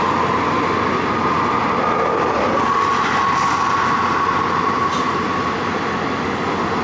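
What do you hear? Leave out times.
Steady drone of heavy equipment running, with a faint whine that wavers slightly in pitch.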